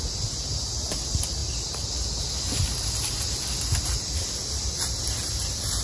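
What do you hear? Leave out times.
Steady high chorus of insects in grassland.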